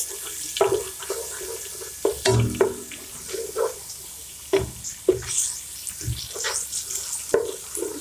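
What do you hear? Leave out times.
Oil sizzling in a non-stick pot as onions, ginger-garlic paste and chopped tomatoes fry, with repeated knocks and scrapes of a utensil against the pan.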